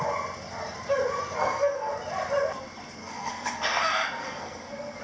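Chickens clucking in a string of short calls, then a rooster crowing once about three and a half seconds in.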